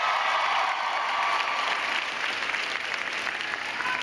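Large crowd applauding, dense clapping that eases off slightly near the end.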